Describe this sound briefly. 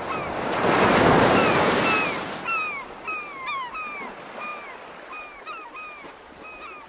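Ocean surf washing in.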